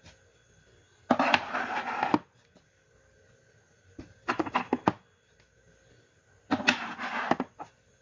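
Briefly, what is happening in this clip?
Metal food cans being set down and slid into place on a pantry shelf.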